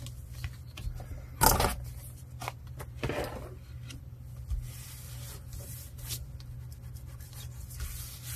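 Paper and card being handled and rubbed on a craft tabletop: a few short rustling scrapes, the loudest just under one and a half seconds in and another about a second and a half later, over a low steady hum.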